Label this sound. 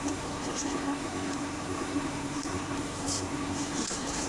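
paper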